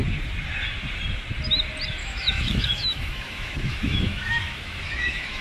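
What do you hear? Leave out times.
Wind buffeting the microphone in uneven low gusts.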